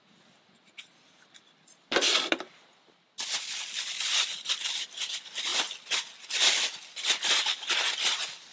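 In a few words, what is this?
plastic wrapping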